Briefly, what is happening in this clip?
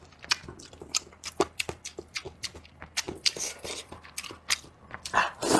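A person slurping and chewing hot and sour sweet potato glass noodles, with wet smacking clicks throughout.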